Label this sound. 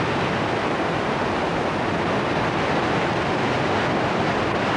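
waterfall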